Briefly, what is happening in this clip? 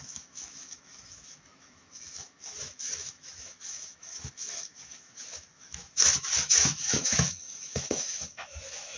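Slime being squished and worked by hand.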